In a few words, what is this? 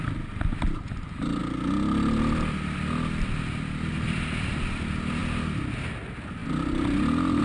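dirt bike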